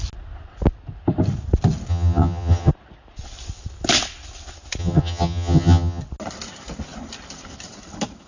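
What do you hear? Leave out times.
Dry dead branches snapping and cracking as deadfall is broken up for firewood, a quick run of sharp cracks.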